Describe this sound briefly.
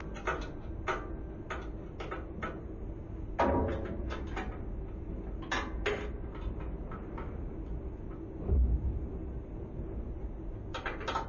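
Irregular metallic clicks and knocks from hand tools working on an air handling unit's fan motor mount and belt drive, coming in quick clusters.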